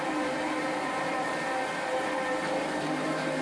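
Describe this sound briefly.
Single-disc rotary floor machine sanding an old solid-wood parquet floor, its motor humming steadily.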